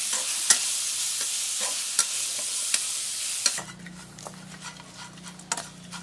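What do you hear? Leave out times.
Mole crickets frying in oil in a wok, sizzling steadily and growing louder, while a spatula clicks and scrapes against the pan as they are stirred.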